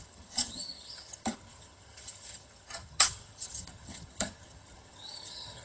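A handful of separate metal clicks and knocks from the folding wheels and frame of a portable solar panel assembly being handled, the sharpest about three seconds in.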